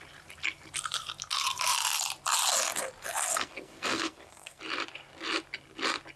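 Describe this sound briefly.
A person eating close to the microphone.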